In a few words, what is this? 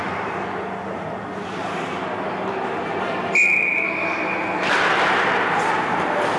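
whistle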